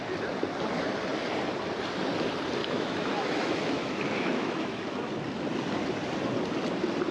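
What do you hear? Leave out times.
Choppy surf washing and breaking against the stone blocks of a jetty, a steady rushing, with wind on the microphone.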